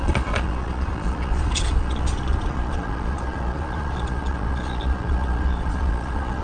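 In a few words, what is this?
crimp sleeve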